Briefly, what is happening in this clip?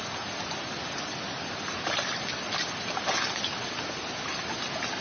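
Steady rush of shallow river water.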